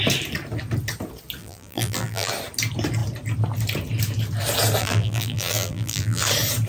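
Wet squelching and clicking of hands mashing rice and chicken curry on steel plates, with chewing. A low steady hum runs underneath and breaks off briefly about one and a half seconds in.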